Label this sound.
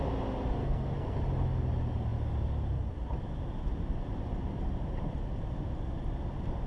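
car engine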